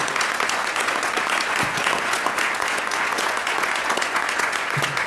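Audience applause, many hands clapping steadily.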